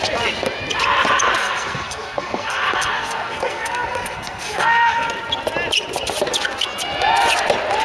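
A soft tennis rally: the soft rubber ball is struck by rackets and bounces on the hard court in a run of sharp pops, with players' voices calling out several times.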